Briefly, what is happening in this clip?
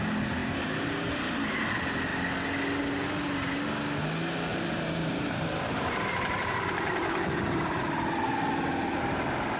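Off-road vehicle engines revving hard while churning through deep mud, the pitch rising and falling.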